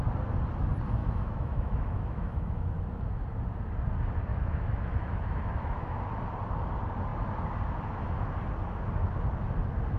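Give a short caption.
Road traffic on a city avenue.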